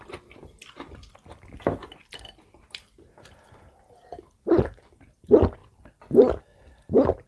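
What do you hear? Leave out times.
Two people eating jjapaghetti black-bean noodles: chewing, with scattered sharp clicks and knocks of wooden chopsticks against ceramic bowls and a platter.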